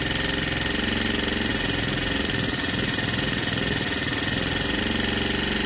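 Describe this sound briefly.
Lexmoto Valiant motorcycle engine cranked on the electric starter in three short tries with pauses between.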